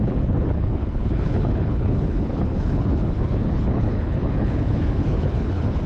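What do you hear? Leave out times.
Wind buffeting the microphone of a camera riding on a moving bike: a loud, steady rushing noise, heaviest in the low end, with street traffic under it.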